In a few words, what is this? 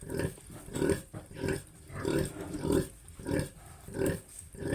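pig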